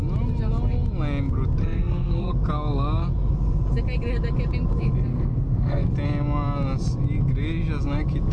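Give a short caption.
Steady low rumble of road and engine noise inside the cabin of a moving Ford Focus 2.0 hatchback.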